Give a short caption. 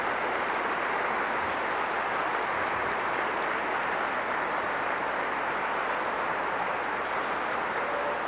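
Audience applauding steadily.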